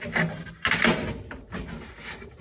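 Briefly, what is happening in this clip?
Carpet being worked into place along a car's door sill: rubbing and rustling of the carpet with irregular knocks and clunks, about half a dozen of them sharp.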